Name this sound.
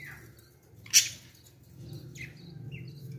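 parrot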